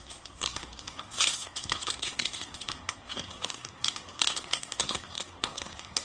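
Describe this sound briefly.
Foil Pokémon card booster pack wrapper crinkling and tearing as it is handled and torn open by hand: irregular sharp crackles.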